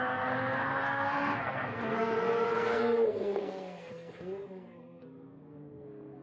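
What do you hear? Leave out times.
Cars being driven hard on a race circuit.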